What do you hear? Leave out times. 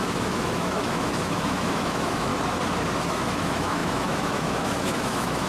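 Steady background hubbub with indistinct voices under a constant, even din.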